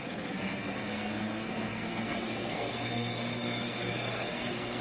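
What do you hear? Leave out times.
Class 92 electric locomotive and its sleeper coaches running through the station: a steady rumble with several high whining tones, one rising in pitch early on as the locomotive draws near. In the later part the coaches roll past with regular wheel clicks.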